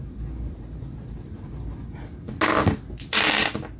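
Two six-sided dice tossed onto a hard tabletop, clattering in two short bursts near the end.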